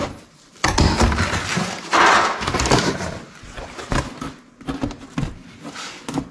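A stiff cardboard template being handled against a welded sheet-steel bucket shell: rustling and scraping of cardboard with several knocks and thunks, loudest about one and a half seconds in, then lighter taps and rustles.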